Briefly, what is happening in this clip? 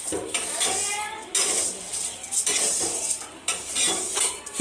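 A metal spoon scraping and clinking against a steel wok as vermicelli is stirred and roasted over a gas flame.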